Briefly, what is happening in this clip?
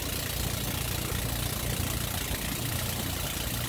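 Outrigger pumpboat's engine running steadily under way, a loud low drone with a steady hiss over it.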